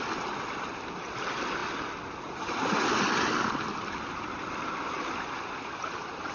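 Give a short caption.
Small, calm sea waves breaking on a sandy beach and washing back.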